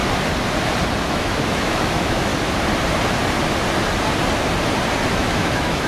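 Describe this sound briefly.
Iguazu Falls: a loud, steady rush of water pouring over the falls, with no change in level.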